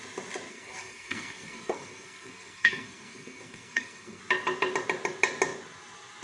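Wooden spoon stirring sliced onions frying in oil in a stainless steel pot, scraping and knocking against the metal, with a quick run of knocks just past the middle. A faint, steady sizzle underneath.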